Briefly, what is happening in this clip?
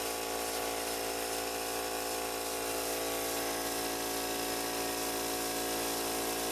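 Homemade double-acting steam engine running on compressed air: a steady hiss of air with quick, uneven chuffs from the valve exhaust as the flywheel turns.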